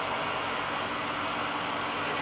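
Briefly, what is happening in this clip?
Small CNC lathe (320 × 750) running, its spindle turning a workpiece as the tool cuts with coolant flowing: a continuous machine whir with a steady hum.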